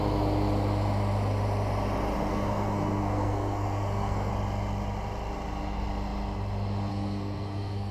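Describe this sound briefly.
Scag Cheetah zero-turn riding mower running steadily while cutting grass, its engine note getting slowly louder and fainter as the mower circles the lawn.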